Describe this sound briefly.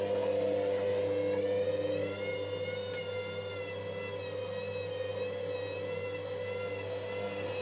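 Hotpoint front-loading washing machine's motor whining as the drum goes up into spin: a wavering whine.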